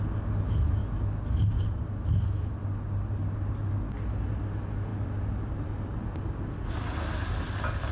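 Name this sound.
gas stove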